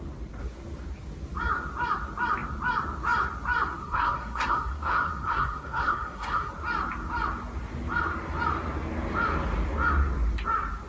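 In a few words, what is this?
bird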